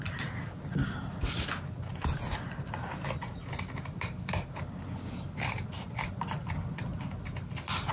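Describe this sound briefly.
Small craft scissors snipping die-cut words out of a brown card sheet: faint, irregular short snips.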